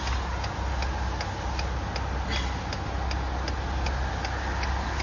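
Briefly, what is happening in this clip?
Hazard-light flasher ticking at an even pace inside a Ford F-150's cab, over the low steady hum of the engine at idle.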